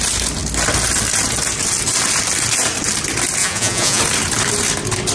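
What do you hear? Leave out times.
Clear plastic packaging bag crinkling and rustling as a stainless steel kitchen utensil is pulled out of it, a dense run of crackles throughout.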